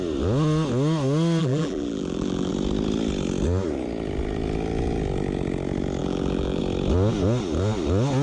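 Newly rebuilt chainsaw revved up and down in quick bursts, then running at a steady speed for several seconds, then revved in quick bursts again near the end.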